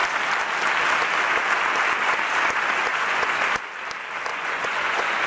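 Audience applauding steadily, with a brief dip in level about four seconds in.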